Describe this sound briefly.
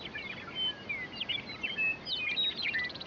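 Meadowlarks singing on the open grassland.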